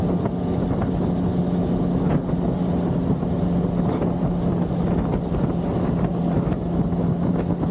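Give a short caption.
Benelli 502C's 500 cc parallel-twin engine running at a steady cruising speed while riding, holding an even pitch, with wind noise rushing over the camera microphone.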